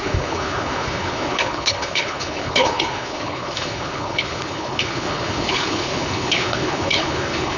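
Metal ladle and spatula clanking and scraping against a large aluminium wok while stir-frying onion flower and pork liver, over a steady sizzle. The clanks come irregularly, the loudest about two and a half seconds in, ringing briefly.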